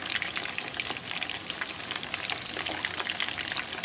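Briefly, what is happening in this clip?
Karaage pieces deep-frying in a wok of hot oil: a steady crackling sizzle.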